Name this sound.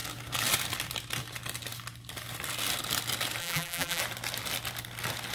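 plastic bag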